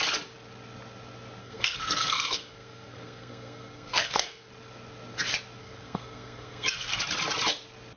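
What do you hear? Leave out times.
Small dog sniffing and snuffling at a carpet in five short bouts, the last a quick run of sniffs, over a steady low hum.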